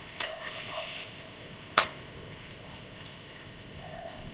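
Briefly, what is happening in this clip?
Garlic-buttered bread sizzling on a hot tawa, with a steady frying hiss. Scattered clicks and taps of metal tongs against the pan as the slices are turned, with one louder knock late on.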